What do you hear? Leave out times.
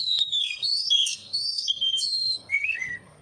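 Oriental magpie-robin (kacer) singing.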